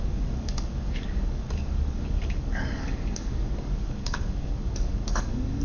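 Irregular clicks of a computer mouse and keyboard, about a dozen, some in quick pairs, over a faint low hum.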